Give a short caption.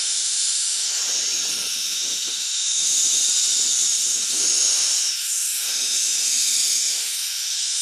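Zip line trolley pulleys running along a steel cable at speed: a steady high hiss with a faint whine that slowly falls in pitch.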